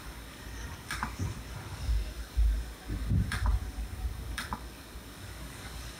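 Three sharp computer mouse clicks about a second or two apart, each followed closely by a softer second click, over a few faint low thumps.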